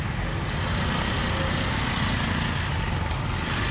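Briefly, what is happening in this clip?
Busy street traffic heard from a moving motorbike: a steady, loud low rumble of engines and road noise from the surrounding motor scooters and auto-rickshaws, with a few faint passing tones and glides over it.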